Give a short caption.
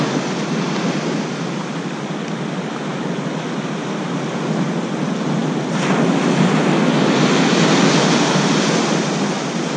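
Ocean surf breaking and washing up a sandy beach: a steady rush of water that swells and fades, loudest in about three surges.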